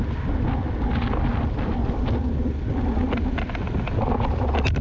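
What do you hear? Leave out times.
Steady wind buffeting on a GoPro Hero 8 Black's microphone from riding a mountain bike at speed on asphalt. Scattered short clicks and rattles from the bike run through it.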